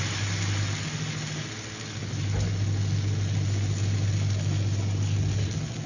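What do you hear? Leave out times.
Gram-flour and oats batter sizzling in hot ghee on a pan as a ladle spreads it around, scraping across the pan.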